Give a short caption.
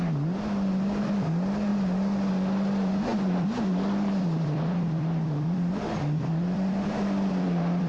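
Yamaha GP1800R SVHO jet ski's supercharged four-cylinder engine running hard. Its pitch drops and climbs back again many times as the throttle is eased and reopened, over rushing wind and water noise.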